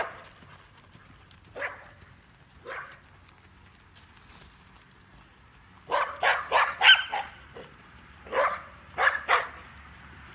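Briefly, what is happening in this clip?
A dog barking in short bouts, about a dozen barks in all.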